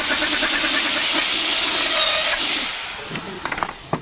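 Electric plunge router running and cutting into a wooden board: a loud, steady whine with a hiss. It starts abruptly, then dies down over the last second or so.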